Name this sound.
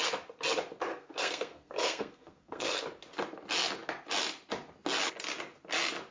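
ratchet wrench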